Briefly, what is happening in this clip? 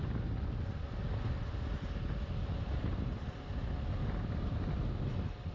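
Heavy wind rushing over the microphone of a Kawasaki KLR 650 motorcycle cruising at road speed, with the bike's single-cylinder engine humming steadily underneath.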